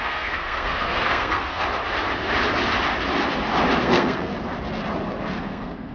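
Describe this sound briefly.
Blue Angels F/A-18 Hornet jets passing.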